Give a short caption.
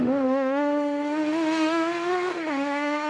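Motorcycle-engined Proto P2 race car revving hard as it climbs toward the listener, getting louder.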